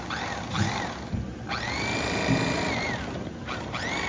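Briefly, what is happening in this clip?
Electric carving knife running in several short bursts as its reciprocating blades slice into the breast of a fried turkey, the motor's high whine rising and falling in pitch within each burst.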